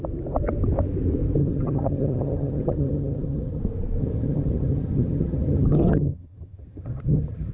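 Underwater rumble of water flowing in a hatchery tank, heard through a submerged action camera's housing, with scattered small clicks and knocks. About six seconds in there is a loud splash as the camera comes out of the water, then quieter open-air noise with wind on the microphone.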